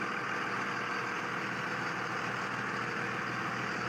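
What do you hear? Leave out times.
Cummins 5.9-litre inline-six turbo diesel of a 2000 Dodge Ram 3500 dump truck idling steadily.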